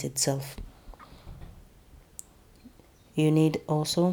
...you wanted to know the secrets of the entire recipe ...?